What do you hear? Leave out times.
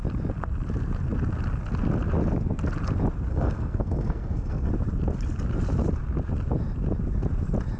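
Wind rushing over the camera microphone of a mountain bike going fast down a dirt singletrack, with frequent knocks and rattles from the bike over the rough ground.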